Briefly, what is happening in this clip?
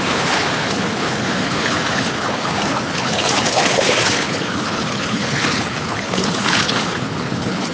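Ocean surf washing on a beach.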